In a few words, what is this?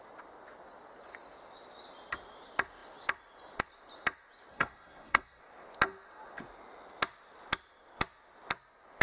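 wood striking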